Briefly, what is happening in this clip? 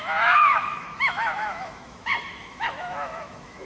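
Red fox calling.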